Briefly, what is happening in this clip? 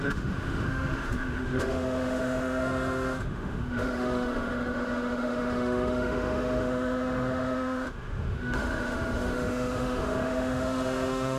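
Sherco 50cc two-stroke supermoto engine, fitted with a Stage 6 RT kit, running under way.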